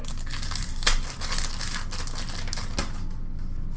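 Trading cards being handled: a papery rustle of card stock sliding and shuffling, with two light taps, about a second in and near three seconds.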